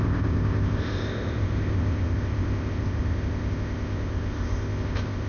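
Steady low electrical hum under a faint background hiss, with two soft breaths about a second in and near the five-second mark.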